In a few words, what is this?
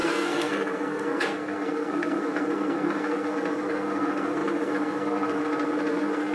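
drill press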